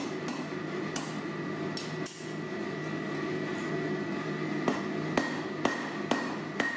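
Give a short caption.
Hand hammer striking a hot rivet on an anvil, peening it down to rivet forged steel parts together. A few scattered blows come first.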